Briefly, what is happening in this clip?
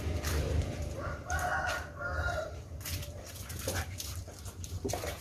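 Several dogs playing and scuffling, with short vocal sounds and scattered clicks.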